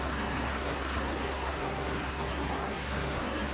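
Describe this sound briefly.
Cessna 172's piston engine and propeller running steadily in flight: a constant low drone under a loud, even rush of air.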